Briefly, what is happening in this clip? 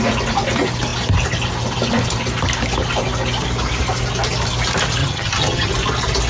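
Air bubbler bubbling into a plastic tote of water, a steady trickling and dripping over a steady low hum, with a few soft knocks and clicks.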